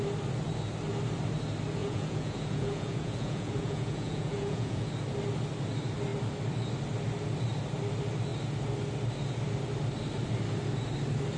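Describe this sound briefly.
Roll-to-roll paper lamination machine running: a steady mechanical hum with a faint regular pulse.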